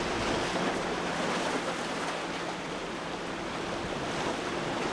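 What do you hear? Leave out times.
Center-console boats with outboard motors running fast through choppy inlet water: a steady rush of waves and hull spray, with a faint engine drone underneath.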